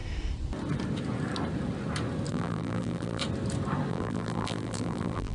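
Small battery-powered flip-switch lights being handled and set down on a brick ledge: scattered faint clicks and light scraping over a faint steady hum.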